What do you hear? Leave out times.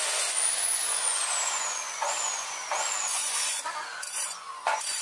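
Bosch abrasive chop saw cutting through stainless steel square tube: a loud grinding rush over the motor's high whine.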